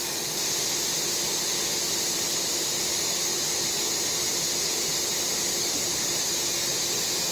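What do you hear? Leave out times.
Large vertical band saw running continuously as timber is fed through its blade: a steady, unbroken high-pitched hiss with a faint constant hum underneath.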